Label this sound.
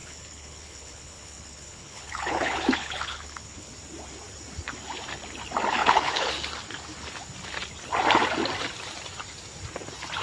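wading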